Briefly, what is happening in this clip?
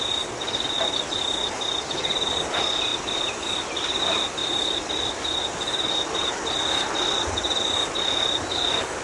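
An insect trilling: one high, steady tone chopped into rapid pulses.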